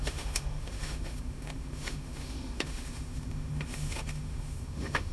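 Scattered small clicks and light scraping as a flashlight's bottom end cap is twisted off by hand, over a steady low hum.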